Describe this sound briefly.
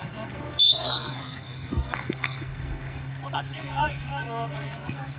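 Youth football match.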